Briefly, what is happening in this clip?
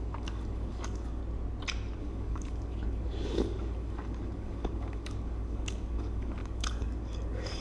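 Close-miked chewing of bakso aci with crunchy bits of bone, heard as wet chewing with scattered crunches and clicks.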